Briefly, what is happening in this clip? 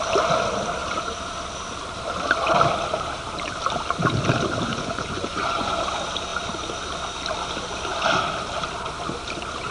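Scuba diver's breathing through a regulator, recorded underwater.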